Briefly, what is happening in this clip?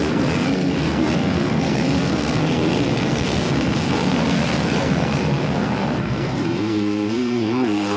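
Several dirt bike engines revving hard as riders pull away through deep muddy ruts.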